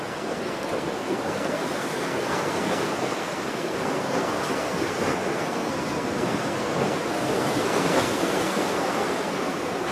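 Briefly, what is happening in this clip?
Rushing, splashing water of spray and wake, with wind buffeting the microphone.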